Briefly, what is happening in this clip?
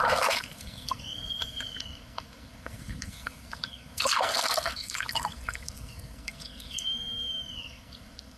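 Water splashing and trickling in several short spells.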